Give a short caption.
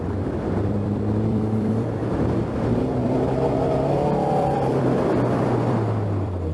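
1992 Porsche 968's 3.0-litre four-cylinder engine being driven hard through an autocross course.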